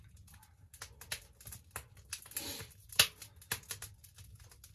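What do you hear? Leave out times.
Wood crackling and popping inside a barrel-style wood stove: irregular sharp pops over a low steady rumble.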